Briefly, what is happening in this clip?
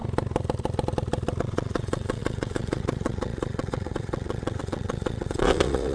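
Yamaha PW80's small two-stroke single-cylinder engine idling steadily.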